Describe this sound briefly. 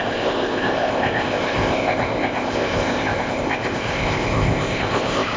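Container flat wagons of a long intermodal freight train passing close by at speed: a steady rumble of steel wheels on the rails.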